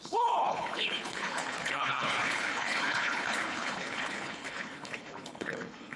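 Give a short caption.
Tennis ball struck by racquets a few times in a rally on a clay court.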